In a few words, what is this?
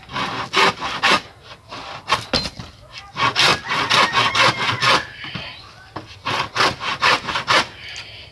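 hand saw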